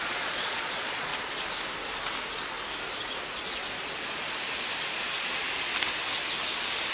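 Steady outdoor background hiss, with a few faint ticks about two seconds in and near the end.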